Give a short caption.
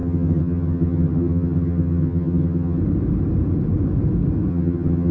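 Steady cabin noise of a Boeing 737-800 in flight on approach: engine and airflow rumble heard from inside the cabin at a window seat, deep and unchanging.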